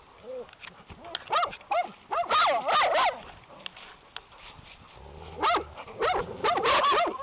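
Dogs barking and yipping in two bursts of short, high calls, one about a second in and another about five and a half seconds in.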